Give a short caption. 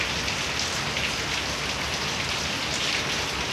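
Heavy rain falling steadily on corrugated metal roofs and a flooded yard, with runoff streaming from the roof edges and a dense scatter of tiny drop hits through an even hiss.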